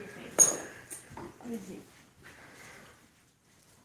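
A single sharp metallic clink about half a second in, ringing briefly, with quiet talk around it.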